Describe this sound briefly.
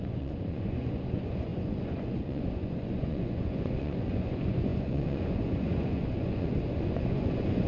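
Wind buffeting a helmet camera's microphone, mixed with tyre rumble on a dirt trail, during a fast mountain-bike descent.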